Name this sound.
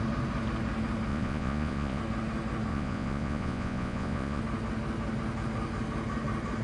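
forklift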